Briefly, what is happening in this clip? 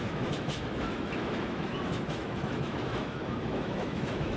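A freight train hauled by an electric locomotive rolls past close by. Its empty flat wagons clatter steadily, with rapid wheel clicks over rail joints and points.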